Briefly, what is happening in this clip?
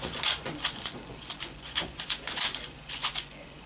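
Plastic 3x3 speed cube being turned fast during a speedsolve: dense runs of rapid clicking and clacking as the layers snap round.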